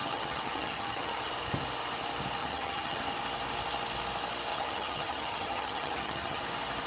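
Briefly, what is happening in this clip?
Electric air blower running steadily: an even rush of air with a steady high whine.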